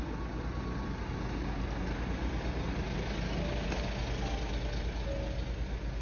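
Heavy diesel construction machinery running steadily, a loud low engine drone.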